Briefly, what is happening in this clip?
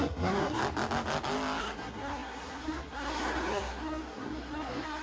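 Monster truck engine revving hard while the truck spins in the dirt.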